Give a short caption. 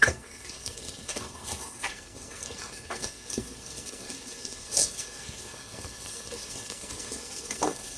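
Palm oil stew frying in a pot.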